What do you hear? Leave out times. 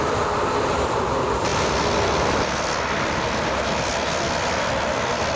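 Airliner engines running at taxi power.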